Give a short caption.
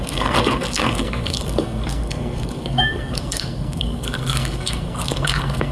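A person chewing and biting fried fast food close to the microphone, with many irregular crisp crunches and wet mouth clicks.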